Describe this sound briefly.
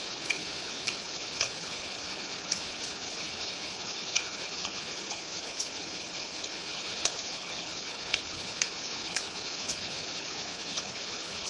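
A person chewing a mouthful of chicken curry and paratha eaten by hand.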